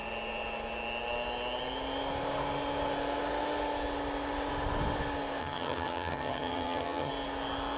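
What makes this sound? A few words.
hand mixer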